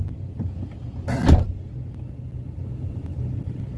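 Low, steady hum of a car running, heard inside the cabin. A sharp click comes right at the start, and a brief loud rustling thump comes about one and a half seconds in.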